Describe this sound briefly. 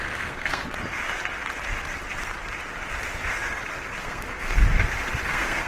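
Skis sliding over packed snow, a steady hissing scrape.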